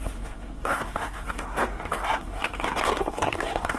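Plastic parts bag crinkling as it is lifted out of a box and handled, in irregular crackles that start about a second in and grow busier.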